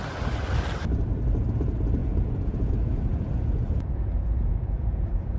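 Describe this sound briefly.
Toyota 4x4 driving on a paved road: steady low rumble of engine and tyres heard from inside the cab.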